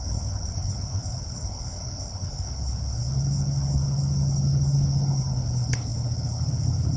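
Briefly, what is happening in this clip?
Low rolls of distant thunder.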